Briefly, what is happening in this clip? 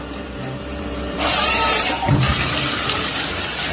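Tracked forestry harvester processing a felled log: a steady low engine hum under two long spells of loud rushing, hissing noise from the harvester head at work.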